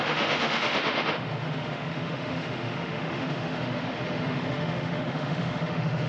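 A burst of rapid automatic gunfire lasting about a second, followed by a steady mechanical drone with a low hum that holds until it cuts off near the end.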